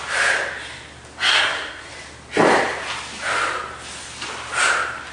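A woman breathing hard from exercise during push-ups, short heavy breaths about once a second. A couple of them start sharp and sudden.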